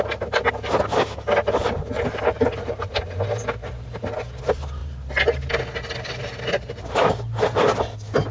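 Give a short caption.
Irregular metallic knocks, clicks and scrapes of hand tools and steel parts as a truck's transmission cross member and its bolts are fitted.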